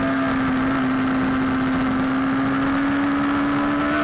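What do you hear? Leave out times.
Sport motorcycle engine running at high revs at track speed, heard from the rider's seat with wind noise.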